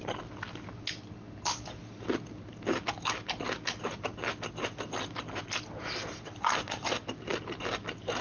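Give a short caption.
Close-miked chewing of a mouthful of spicy fire noodles with corn cheese and grilled Thai fermented pork sausage. It is a string of small wet clicks and smacks.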